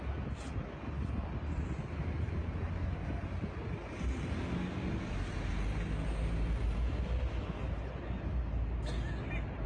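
Busy city street noise: steady traffic rumble, heaviest in the second half, with indistinct voices mixed in.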